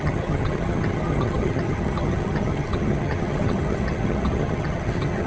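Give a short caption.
Car driving on a snow-packed street, heard from inside the cabin.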